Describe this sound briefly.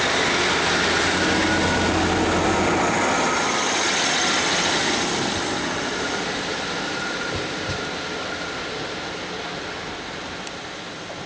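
British Rail Class 150 Sprinter diesel multiple unit pulling away from a station.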